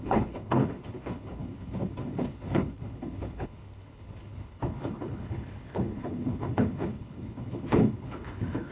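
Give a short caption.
Plastic filter frame of a portable air conditioner being handled and fitted back into the side of the plastic casing: scattered light clicks and knocks.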